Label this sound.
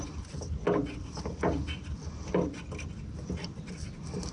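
socket wrench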